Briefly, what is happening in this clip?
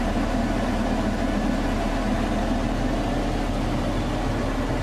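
Cummins ISC six-cylinder diesel engine idling steadily, heard from inside the truck's cab.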